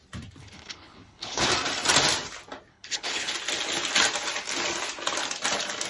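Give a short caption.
Paper food wrapping rustling and crinkling as sandwiches are handled and unwrapped, in long stretches broken by short pauses.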